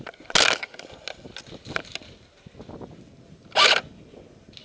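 Light clicking and rattling of the rifle's sling swivel right beside the gun-cam microphone, with two short, loud bursts about three seconds apart.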